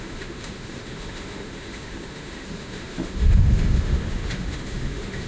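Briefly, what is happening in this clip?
Thunderstorm: steady rain falling, with thunder.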